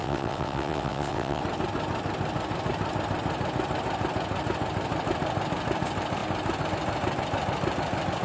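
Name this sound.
tractor engine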